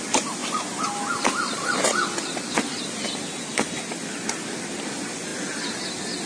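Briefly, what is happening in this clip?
A small hand hoe chopping into dry, stony soil.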